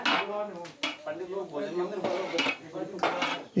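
Metal pots and utensils clinking and clattering several times, with voices in the background.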